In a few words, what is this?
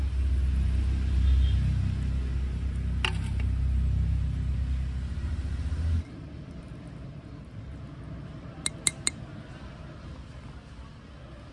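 clay pot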